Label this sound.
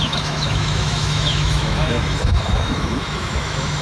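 ducted fan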